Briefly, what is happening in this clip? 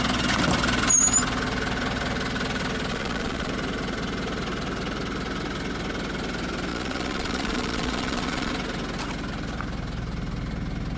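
Mitsubishi Canter 4D35 four-cylinder diesel engine idling steadily.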